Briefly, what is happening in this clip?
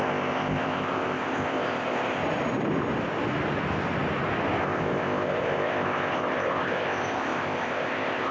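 Boeing 787-10 airliner on final approach, passing low: the steady rushing noise of its jet engines.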